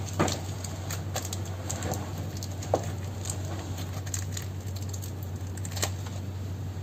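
Light, irregular clicks and taps of small airsoft gearbox parts being handled on a workbench, over a faint steady low hum.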